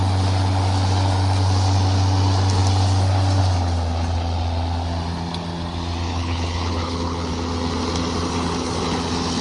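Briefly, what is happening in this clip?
DeWalt 20V brushless battery lawn mower cutting thick grass: a steady electric motor hum whose pitch steps up and down several times as the load changes.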